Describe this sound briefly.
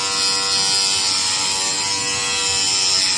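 Battery-powered Xiaomi Grooming Kit Pro body trimmer running with a steady buzz while it is drawn over chest hair.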